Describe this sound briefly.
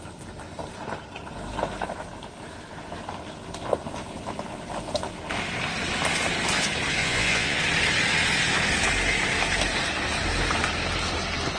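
Jeep Wrangler Unlimited's 3.6-litre V6 running at a low crawl as the vehicle creeps over a rocky trail, with its 33-inch tires crunching over rock and gravel and a few sharp knocks of stones. The sound grows louder as it comes close.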